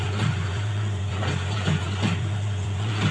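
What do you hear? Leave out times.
Semi-automatic hollow concrete block machine.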